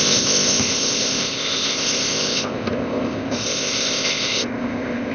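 Oak napkin ring spinning on a wood lathe, hand-sanded with sandpaper: a steady rubbing hiss over the lathe motor's hum. The rubbing breaks off briefly about two and a half seconds in and again near the end, leaving only the hum.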